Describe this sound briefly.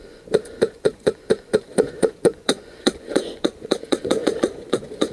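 VFC SCAR-L airsoft rifle firing: a few scattered shots.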